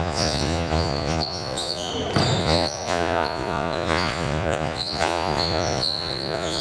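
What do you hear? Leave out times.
Players' shouts and calls echoing around a large sports hall, mixed with footfalls and shoe squeaks on the wooden court during an indoor ultimate frisbee point.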